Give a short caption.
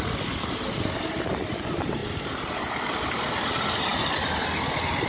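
A car driving past on a seafront road, with wind rumbling on the microphone throughout.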